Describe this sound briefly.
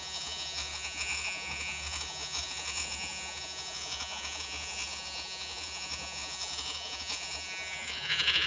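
Flex FX3331 24V cordless gear-driven orbital polisher running steadily under hand pressure while polishing car paint with a heavy cut pad: an even, low motor hum.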